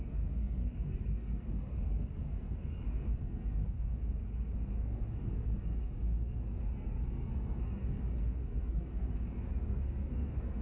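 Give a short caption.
Steady low rumble of a car driving on a wet road, tyre and engine noise heard from inside the cabin.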